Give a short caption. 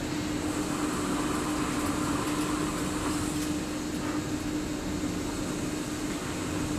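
CK6166 CNC lathe running with a steady mechanical hum and a constant low whine.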